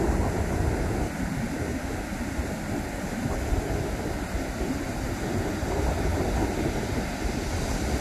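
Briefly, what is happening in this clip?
Wind buffeting the microphone together with the wash of surf.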